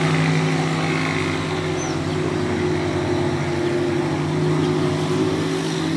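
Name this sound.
engine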